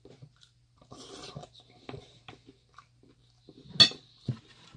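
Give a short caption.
Eating sounds: a metal fork clicking and scraping in a large bowl, with quiet chewing.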